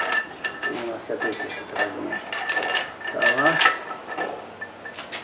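Repeated metallic clinks, knocks and scrapes as steel parts are handled against the cast-iron block of a D115 tractor engine.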